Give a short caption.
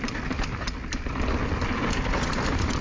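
Nukeproof Dissent mountain bike descending a dirt trail: tyres rolling and scrubbing over dirt and dry leaves, with constant clicking and rattling from the bike over rough ground.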